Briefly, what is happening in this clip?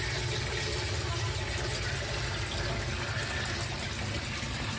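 Steady splashing of water running into a fish tank, the surface kept rippling by the inflow.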